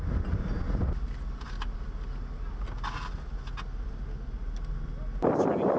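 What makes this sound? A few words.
wind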